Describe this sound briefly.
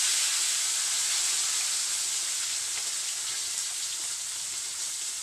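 A few faint clicks and knocks.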